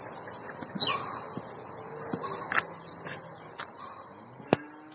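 Steady high-pitched drone of crickets, with a short falling bird chirp about a second in and a few faint sharp clicks; the sound fades away near the end.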